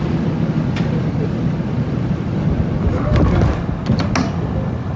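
Steady low outdoor rumble, like street background noise, broken by a quick cluster of sharp knocks about three seconds in and two more knocks about a second later.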